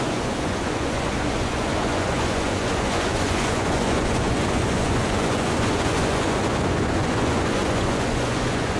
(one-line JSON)
{"title": "Jizazalay, Ponso no Tao - sound of the waves", "date": "2014-10-29 11:49:00", "description": "sound of the waves\nZoom H6 + Rode NT4", "latitude": "22.08", "longitude": "121.54", "altitude": "18", "timezone": "Asia/Taipei"}